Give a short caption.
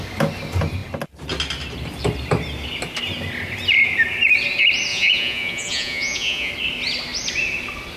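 Small birds chirping in repeated bursts of quick, high chirps.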